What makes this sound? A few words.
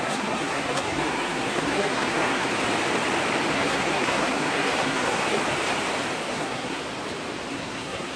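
stream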